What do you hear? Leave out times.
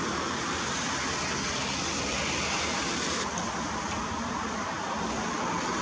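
Doosan DX225LC demolition excavator's diesel engine running under load with its hydraulic shear working, crunching broken concrete and brick rubble, with occasional knocks.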